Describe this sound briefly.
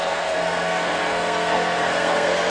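Side-by-side off-road vehicle's engine running at a steady speed, a loud even drone that holds one pitch, heard from on board.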